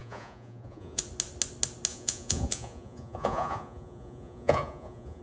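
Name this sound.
gas stove igniter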